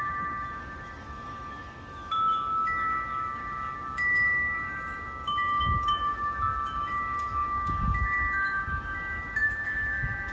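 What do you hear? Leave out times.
A wind chime ringing, its several pitches struck at irregular moments and overlapping as they die away.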